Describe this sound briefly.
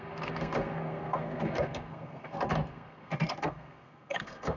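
Hook knife scooping out the bowl of a wooden spoon: long scraping cuts that build in strength, each run ending in sharp clicks and snaps as shavings break free.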